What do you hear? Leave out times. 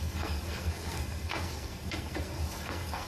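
Mutton karahi and sliced onions sizzling as they fry in oil on a gas stove.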